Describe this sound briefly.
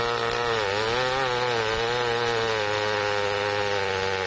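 Home-built chainsaw running under load as it rips an albasia log lengthwise, its engine note steady with a slight waver.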